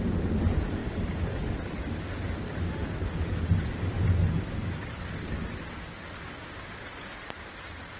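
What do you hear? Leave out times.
Torrential rain falling steadily.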